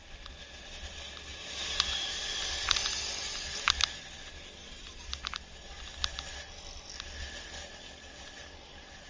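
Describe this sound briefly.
Mountain bike descending a paved road: a steady hiss of tyres and wind with a low rumble, broken by scattered sharp clicks and rattles from the bike over bumps.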